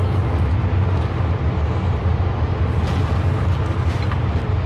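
A steady low hum with hiss, from some machine or background noise that cannot be identified. It is broken by a few faint clicks about three seconds in and again a little after four seconds.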